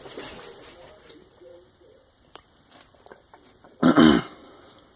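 Swallowing gulps from a cup. About three and a half seconds in, a short loud vocal sound falls in pitch.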